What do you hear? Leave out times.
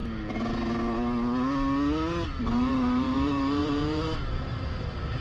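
TM 125 two-stroke single-cylinder motocross engine being ridden hard from on board, its pitch climbing as the throttle opens and dropping back again and again through gear changes and off-throttle moments.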